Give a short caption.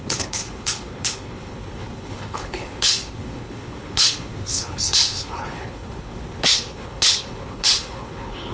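About a dozen sharp clicks at irregular intervals as the limbs of a plastic Bearbrick figure are turned in their joints, with some brief handling rustle between them.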